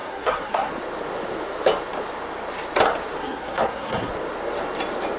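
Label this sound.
gas torch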